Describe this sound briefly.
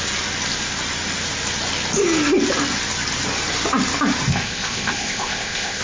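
Bathroom sink tap running steadily, with a few short mouth sounds from someone brushing his teeth over the sink.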